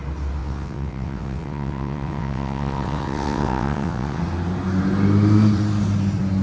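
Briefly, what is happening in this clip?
Road traffic running alongside.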